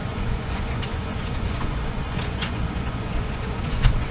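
Light handling sounds: a few soft clicks and taps of fingers working a small cable and connector into a laptop's open chassis, over a low steady hum.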